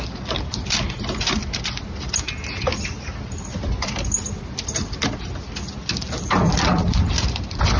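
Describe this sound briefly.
Dark-eyed juncos foraging in a wooden platform feeder of black sunflower seeds: scattered small clicks and high ticks as seeds are picked and shuffled.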